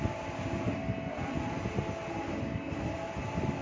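Steady low mechanical rumble with a faint steady hum above it, no speech.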